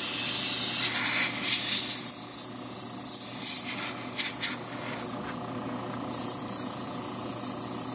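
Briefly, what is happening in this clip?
Airbrush blowing air in several short, loud hissing blasts to dust off a model car body.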